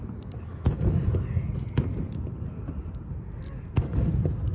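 Aerial fireworks shells bursting overhead: three sharp bangs, about a second in, at two seconds and near four seconds, with smaller pops and a low rumble between them.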